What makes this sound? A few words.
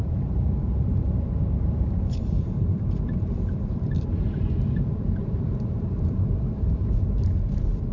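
car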